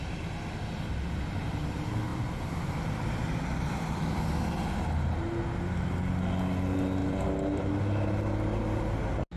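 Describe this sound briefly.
Fire department ambulance's siren giving one wail: a quick rise, a held high tone.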